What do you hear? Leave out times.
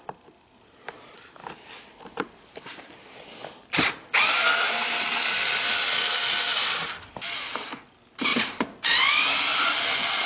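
Cordless drill-driver backing out motor mounting screws.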